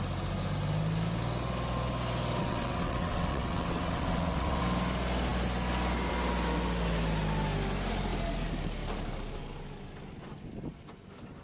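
John Deere 5036 D tractor's three-cylinder diesel engine running steadily while hauling a fully loaded trolley past at close range. The engine note fades in the last few seconds as the tractor pulls away.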